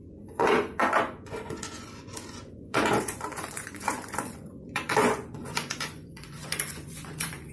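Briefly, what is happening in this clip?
Irregular knocks and clinks of small metal pieces and a foil-wrapped weight being handled and set down on a wooden tabletop, about a dozen sharp strikes.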